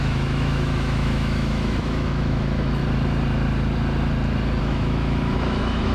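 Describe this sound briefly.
ATV engine running under way at a fairly steady speed, its pitch rising and dipping slightly a few times.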